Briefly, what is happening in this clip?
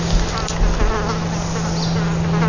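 A flying insect buzzing in a steady low drone.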